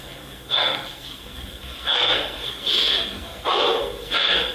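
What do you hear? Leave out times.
Kettlebell lifter breathing hard through a set of snatches.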